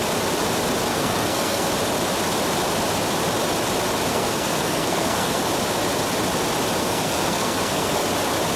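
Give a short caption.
Mountain stream water rushing steadily over a rocky bed, an even unbroken rush of water.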